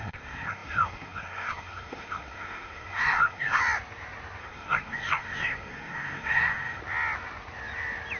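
Birds calling in open country: two pairs of loud, harsh, crow-like caws, about halfway through and again later, among many short rising and falling chirps from smaller birds.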